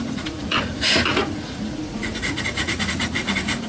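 Derwent tinted charcoal pencil scratching faintly on black paper in quick short strokes, with a brief louder hiss about a second in.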